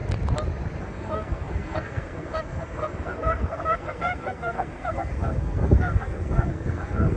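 A flock of Canada geese honking: many short, overlapping calls, coming thickest in the middle.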